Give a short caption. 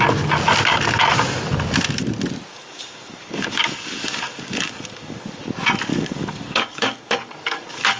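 Compost being spread from a bucket onto garden soil: scattered rustling and crunching.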